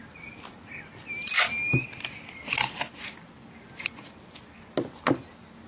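Masking tape pulled off the roll, a thin squeal ending in a sharp rip about one and a half seconds in, then scissors snipping the strip a second later. Two light knocks on the wooden table near the end.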